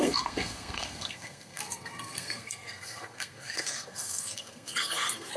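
Chewing and soft mouth noises from mouthfuls of panipuri (crisp puris filled with spicy water). Near the end come two short, loud mouth-closed vocal sounds about half a second apart.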